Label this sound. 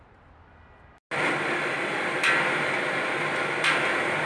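boiling syrup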